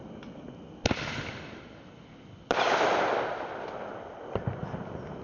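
Aerial fireworks bursting overhead: three sharp bangs about a second and a half apart, the middle one the loudest, with a hissing tail that fades over about a second.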